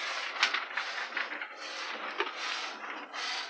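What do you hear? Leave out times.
Goat being hand-milked.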